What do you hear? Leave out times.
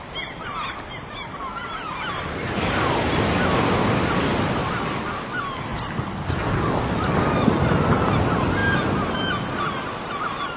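Ocean surf washing in slow swells, with a flock of birds keeping up a constant stream of short honking calls.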